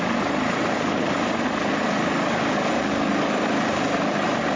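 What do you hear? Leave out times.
Airbus Helicopters EC145 T2 running steadily on the ground: the rotor and twin Arriel 2E turboshaft engines, with a thin steady high turbine whine over the rotor noise.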